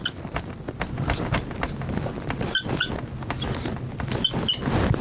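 Dry-erase marker writing on a whiteboard: a run of short scratchy strokes, with two pairs of brief high squeaks, the first about three seconds in and the second about four and a half seconds in.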